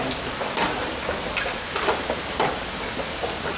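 Wooden chess pieces set down on the board and chess clock buttons pressed in a fast blitz game: about five sharp separate clicks and knocks, the sharpest about half a second in.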